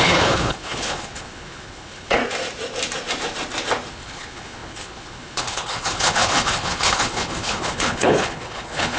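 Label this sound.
bread knife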